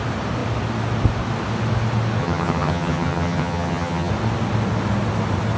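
Buffalo Trident evaporator unit of a walk-in refrigerator, its five fans running with a steady whoosh of air and a low hum. One brief thump about half a second in.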